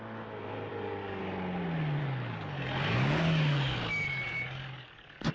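Mahindra jeep engine running as the jeep drives up and pulls to a stop, growing louder, its pitch dipping and rising again midway, with tyre and road noise. A brief high squeal comes about four seconds in, and a sharp clunk near the end.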